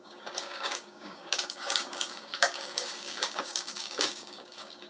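Plastic toy packaging crackling and clicking irregularly as it is handled.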